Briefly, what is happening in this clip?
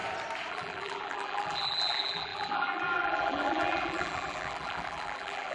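Basketball game in a gym.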